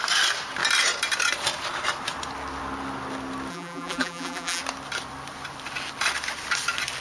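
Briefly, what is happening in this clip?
Thin aluminium flashing being bent and handled by hand, crinkling and clattering in a long run of sharp clicks and scrapes.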